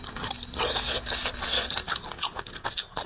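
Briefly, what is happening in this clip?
Eating sounds: sucking marrow out of cut beef bones and chewing, a dense run of many small clicks and smacks with a few longer sucking draws.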